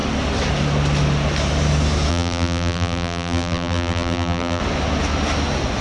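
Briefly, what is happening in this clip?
A steady low engine-like hum over an even hiss.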